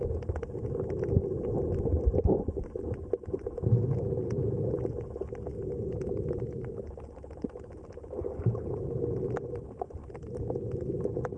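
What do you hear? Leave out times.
Underwater ambience picked up by a camera in a waterproof housing: a steady muffled hum with low rumbling swells and scattered crackling clicks.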